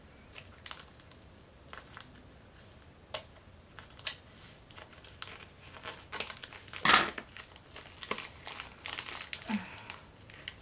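Plastic packaging crinkling and rustling in irregular short crackles as a rolled diamond painting canvas in its plastic sleeve is handled and opened, with one louder rustle about seven seconds in.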